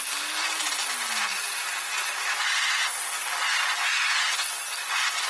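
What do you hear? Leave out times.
Wooden crate surface being scrubbed by hand in several long bouts, a rasping rub with scattered sharp clicks and clinks between strokes.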